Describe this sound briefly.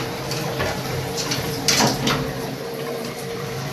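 Okuma Cadet Mate CNC mill with liquid running and dripping inside its enclosure over a steady machine hum, with a few sharp clicks.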